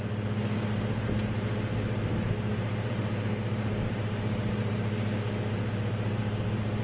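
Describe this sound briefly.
Exhaust fan running, heard at its outside wall vent hood: a steady low hum with a rush of moving air.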